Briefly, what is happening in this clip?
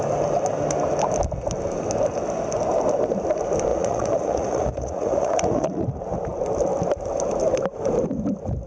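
Muffled underwater noise picked up by a camera just below the sea surface: continuous water gurgling and sloshing, with scattered small clicks.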